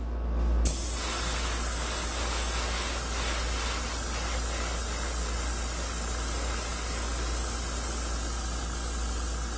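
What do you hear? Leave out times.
Central Pneumatic airbrush spraying thinned acrylic paint.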